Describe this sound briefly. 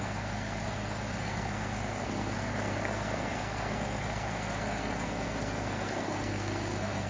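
Piper Cherokee's piston engine being started.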